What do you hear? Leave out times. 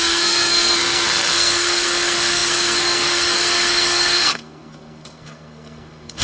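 Cordless drill boring a hole through PVC pipe.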